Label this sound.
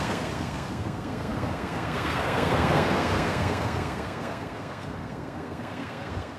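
ocean waves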